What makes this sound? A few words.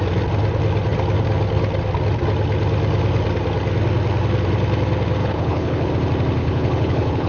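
radial engine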